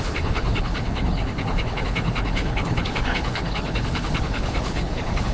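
Golden retriever panting in a fast, even rhythm.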